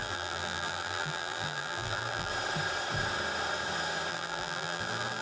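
Fiorenzato F64XGI espresso grinder motor running continuously, grinding coffee beans through its burrs while the grind button is held during the grinder's first-run grind-regulation step. A steady, even grinding sound with no change in pitch or level.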